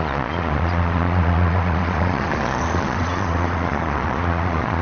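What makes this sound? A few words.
outdoor ambience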